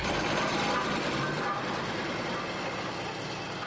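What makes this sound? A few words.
locomotive engine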